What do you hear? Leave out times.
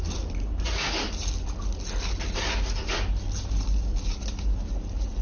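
Aluminium foil wrapper crinkling and crackling in short bunches as it is peeled back and handled around a wrapped roll, over a steady low hum.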